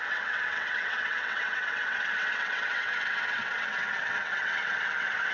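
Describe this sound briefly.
Bachmann OO-gauge model Class 47 diesel locomotive's engine sound, played by its DCC sound decoder.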